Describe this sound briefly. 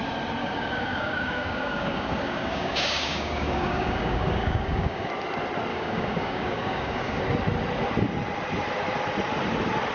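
JR Tokaido Line electric commuter train running on the tracks with a steady rumble.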